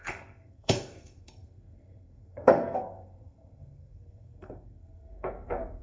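A few light clicks and knocks of skincare bottles and caps being handled and put down, the loudest a knock a little under three seconds in.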